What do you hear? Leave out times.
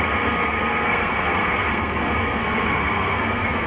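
President Lincoln II+ CB radio on channel 19 AM receiving a weak, noisy transmission: steady hiss with a voice buried too deep to follow.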